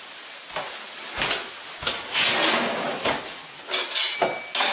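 Kitchen handling noises: a string of short knocks and clicks of the kind made by opening a drawer or cupboard, about eight over the few seconds.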